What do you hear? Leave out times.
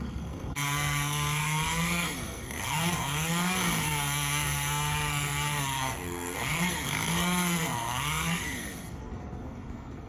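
Chainsaw revving in four long spells as it cuts palm fronds, its pitch sagging and rising under the load.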